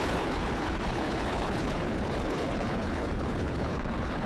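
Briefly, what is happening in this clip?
Honda motorcycle on the move, with loud wind rush and engine noise on the dash-mounted camera's microphone.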